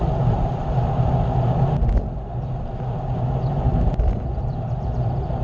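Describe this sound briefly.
Steady wind rush on the microphone of a camera carried on a moving bicycle.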